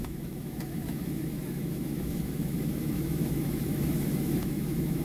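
Cabin noise of a Boeing 737-700 taxiing, its CFM56-7 jet engines at low thrust: a steady low rumble that grows slightly louder toward the end.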